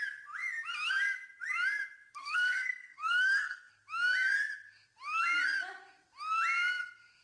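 Amazon parrot and a young girl trading short rising calls back and forth, about ten in a row at roughly one a second.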